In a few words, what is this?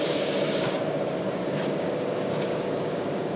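pressing machine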